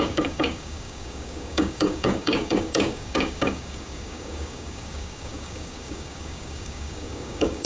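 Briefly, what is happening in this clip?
Light, rapid taps of a rubber-faced hammer driving an anti-walk trigger pin into an AR-15 lower receiver, pushing out the silver slave pin that holds the binary trigger assembly together.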